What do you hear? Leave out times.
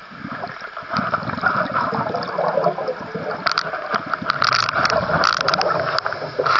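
A scuba diver's regulator breathing underwater.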